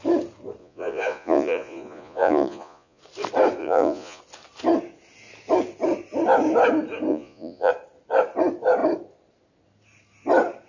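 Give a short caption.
Tibetan Mastiffs (Bhote dogs) barking in deep, resounding barks.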